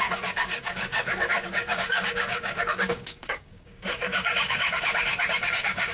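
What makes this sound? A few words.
hacksaw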